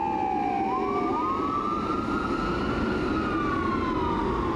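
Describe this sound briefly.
A 2022 Pierce Enforcer fire engine's diesel running as it pulls out of the station.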